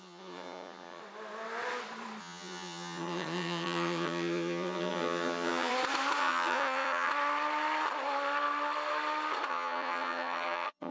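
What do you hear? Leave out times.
Single-seater racing car engine running hard at high revs: the note falls as the car slows.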